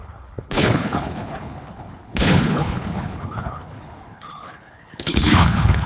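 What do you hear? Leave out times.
Fireworks display.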